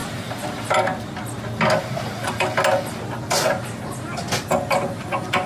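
Metal clicks and clinks from a large hand wrench working a socket on a bolt at a road roller's drum hub, about one a second, each with a short metallic ring.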